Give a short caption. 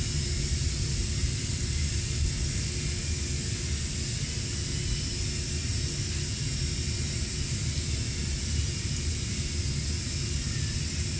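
Air hissing out through a small puncture in a vinyl inflatable crocodile as it deflates.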